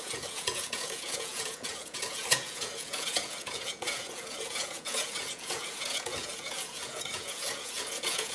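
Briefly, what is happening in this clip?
Wire whisk beating lemon curd in a stainless steel bowl, its wires scraping and clicking against the metal in a steady run of quick strokes as lumps of butter are whisked in to melt.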